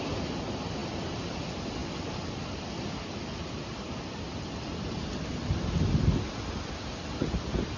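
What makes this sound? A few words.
thunderstorm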